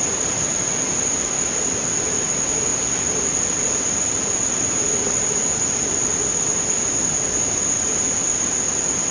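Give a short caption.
Rainforest insect chorus: a steady, high, two-toned buzzing.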